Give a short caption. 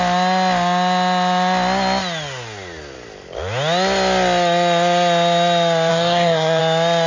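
Husqvarna 460 Rancher two-stroke chainsaw held at full throttle at a steady pitch, cutting through a felled log.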